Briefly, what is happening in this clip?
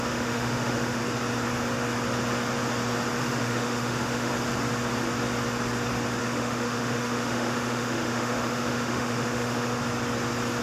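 Steady electrical-sounding hum: a constant low tone with fainter higher overtones over an even hiss, unchanging throughout.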